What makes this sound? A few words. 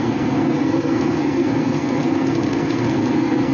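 frying meat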